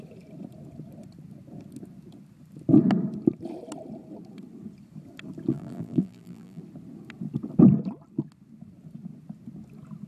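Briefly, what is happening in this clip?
Muffled underwater water noise picked up through a phone's sealed waterproof case: a steady low churning.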